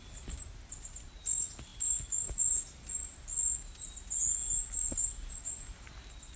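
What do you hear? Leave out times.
Forest ambience of small birds giving many short, very high-pitched chirps over and over, with a faint low rumble underneath.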